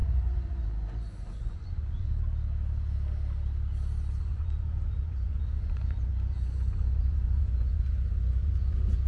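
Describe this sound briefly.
A car's engine running at low speed while it reverses a boat trailer down a concrete slipway.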